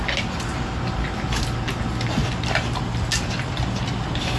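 A dog eating small pieces of food off paving stones: scattered, irregular crunches and clicks of chewing and snapping up bits, over a steady low hum.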